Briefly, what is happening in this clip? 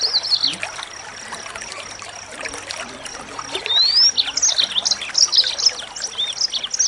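Small songbirds singing.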